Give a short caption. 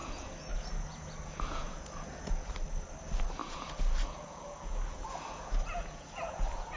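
Footsteps at a steady walking pace on a sandy dirt track, with beagles faintly baying as they run a rabbit.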